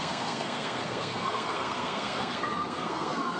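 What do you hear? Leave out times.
Steel roller coaster train running along its track, a dense steady rumble with no letup.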